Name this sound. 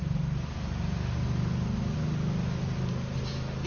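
boxing punches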